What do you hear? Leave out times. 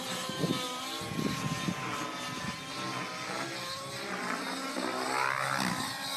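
Nitro RC helicopter's YS 120SR two-stroke glow engine with a Hatori tuned pipe, running at high revs with its rotor in flight.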